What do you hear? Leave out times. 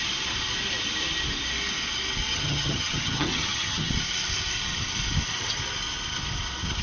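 Daljit HB 200 A automatic horizontal metal-cutting bandsaw running with a steady hiss and whine.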